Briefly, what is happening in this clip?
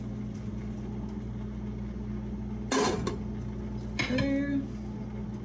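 Kitchen dishware clattering as cut strawberries are scooped with a measuring cup into a pot.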